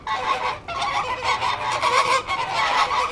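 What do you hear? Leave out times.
A flock of American flamingos calling all at once: many goose-like honks overlapping in a dense, continuous chorus without a break.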